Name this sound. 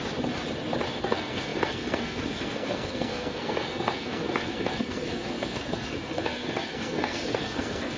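train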